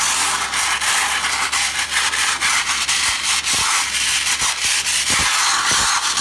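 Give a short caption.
Dustless (wet abrasive) blaster spraying water and grit from a hand nozzle onto a steel car wheel.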